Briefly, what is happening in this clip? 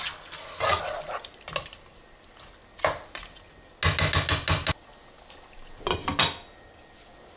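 A cooking spoon stirring chicken pieces in a stainless steel pot, with soft scraping strokes against the pot.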